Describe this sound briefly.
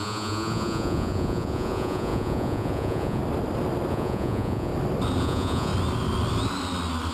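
X525 quadcopter's motors and propellers, heard from the onboard camera: a steady whine whose pitch wavers up and down as the throttle changes.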